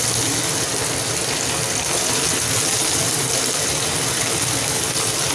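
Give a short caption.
Finely chopped capsicum (green bell pepper) frying in hot oil in a pan, with a steady sizzle.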